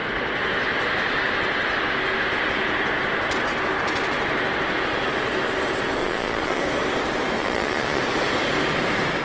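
Turbofan engines of a taxiing Saudia Boeing 777, a steady loud rushing hiss with a low hum beneath it. It cuts off suddenly near the end.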